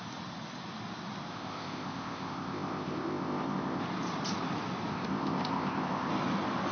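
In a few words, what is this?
traffic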